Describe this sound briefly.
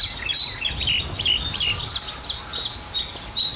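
Common mynas calling: a busy run of quick chirps and whistled notes, over a steady high ringing in the background.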